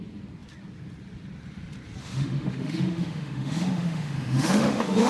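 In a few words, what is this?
car engine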